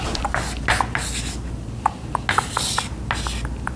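Chalk writing on a chalkboard: a run of sharp taps and short scratchy strokes as an expression is written out.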